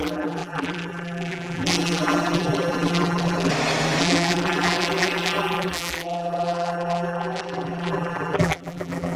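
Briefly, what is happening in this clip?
Hill-climb race cars accelerating hard up a mountain road, one car after another, each engine revving up and dropping at every gear change.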